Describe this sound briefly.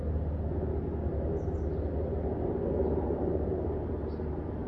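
Steady low hum of outdoor background noise, with a few faint, short, high bird chirps scattered through it.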